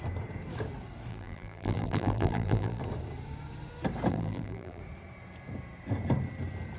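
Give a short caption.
Rear-loader garbage truck working at the curb: its diesel engine runs steadily while trash carts are tipped into the hopper, with repeated loud knocks and clatter as carts bang against the hopper edge and bags of trash drop in.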